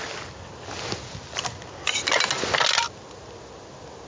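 A quick run of sharp clicks and rustles lasting about a second, starting about two seconds in, then near silence.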